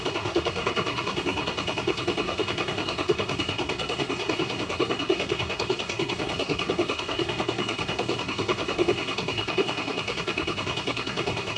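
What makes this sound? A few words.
diesel engine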